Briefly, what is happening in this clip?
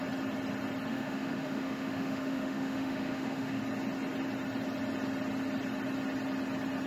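Steady machine hum from the running pulsed green laser setup, with an even fan-like rush and one strong low tone under fainter higher ones.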